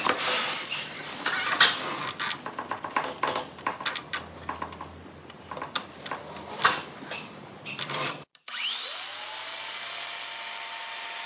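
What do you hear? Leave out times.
Knocks and rustles as a length of baseboard is handled on a miter saw.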